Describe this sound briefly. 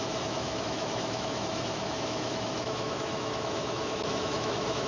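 Combine harvester running while its unloading auger pours threshed wheat into a trailer: a steady machine drone with a held tone.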